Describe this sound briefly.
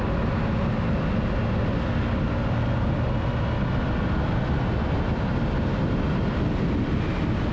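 Motorbike engine running while riding along at a steady pace, with a faint whine that drifts slowly in pitch. Wind rushes over the helmet- or bike-mounted microphone throughout.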